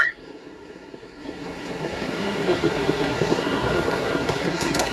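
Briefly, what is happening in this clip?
A steady hum runs under clinks and knocks of dishes and a glass bowl being handled.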